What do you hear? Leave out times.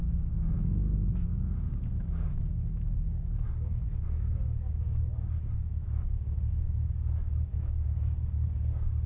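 Car engine running steadily, a continuous low rumble.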